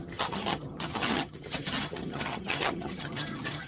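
Trowel scraping and spreading tile adhesive across a wall, several rough strokes about a second apart.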